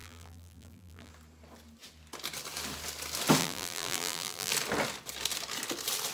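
Plastic bags of frozen food crinkling and rustling as someone rummages in a freezer for a bag of breadcrumbs. The rustling begins about two seconds in, with a knock about a second later. Before that there is a low steady hum.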